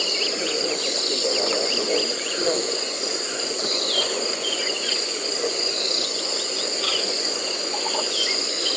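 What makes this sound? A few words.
insects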